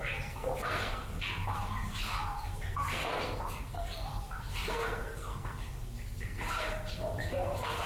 Meyersche Stollen, Aarau, Schweiz - Water with train in Meyersche Stollen
Third recording of the water, this time the trains of the main station above this old tunnel are audible (binaural).
Aarau, Switzerland